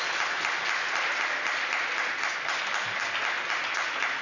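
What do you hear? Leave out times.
Applause: a group of people clapping their hands continuously, dense and loud.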